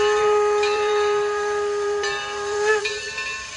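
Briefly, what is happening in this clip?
Steam locomotive whistle: a short blast.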